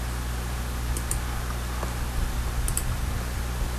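Computer mouse clicking: two quick double clicks, about a second and a half apart, over a faint steady low hum.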